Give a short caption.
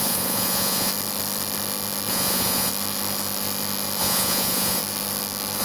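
TIG welding arc burning steadily.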